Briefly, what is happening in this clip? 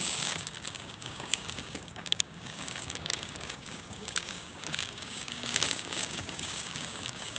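Rain pattering on a glass-and-metal airport jet bridge: a steady, irregular crackle of drops.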